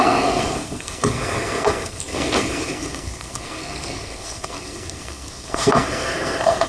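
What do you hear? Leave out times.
Occasional light clicks and knocks of small metal engine parts being handled on a workbench.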